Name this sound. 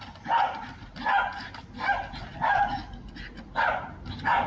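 dog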